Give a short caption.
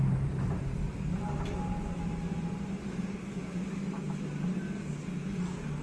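Steady low hum in an enclosed racquetball court.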